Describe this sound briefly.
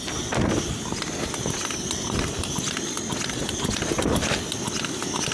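MSR WhisperLite liquid-fuel stove burning with a steady hiss, under scattered clicks and knocks of metal camp gear being handled as the homemade aluminium box oven is set back over the burner.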